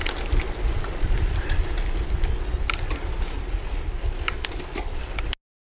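Wind buffeting the microphone of a handlebar-mounted action camera on a moving bicycle, a steady low rumble with tyre noise and scattered sharp clicks. It cuts off suddenly to silence near the end.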